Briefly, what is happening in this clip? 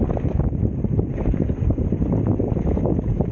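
Wind buffeting the microphone of a bike-mounted camera on a fast mountain-bike ride along a dirt forest trail, with tyres rolling over dirt and frequent knocks and rattles as the bike hits bumps.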